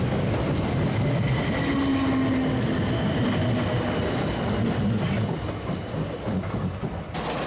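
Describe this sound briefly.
South Western Railway electric multiple-unit trains passing.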